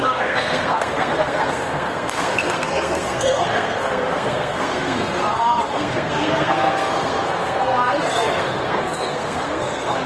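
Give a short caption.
Badminton rackets hitting a shuttlecock in a rally, with sharp knocks scattered through, over a steady hubbub of voices echoing in a large hall. Shoes squeak on the wooden court at times.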